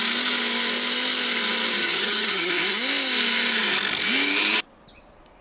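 Power tool cutting off solar panel mounting brackets, its motor pitch dipping and recovering as it bites. It stops abruptly about four and a half seconds in.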